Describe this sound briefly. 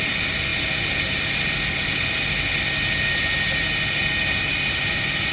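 Helicopter in flight, heard from inside the cockpit: a steady drone of turbine and rotor with a thin high whine running over it, unchanging in level.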